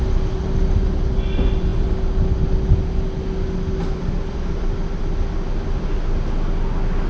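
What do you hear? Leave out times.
Steady road and engine noise of a car driving, picked up by a dash cam.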